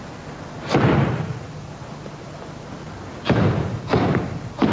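Bajiquan foot stamps striking a hard gym floor, four sharp thuds: one about a second in, then three in quick succession near the end, each echoing through the large hall.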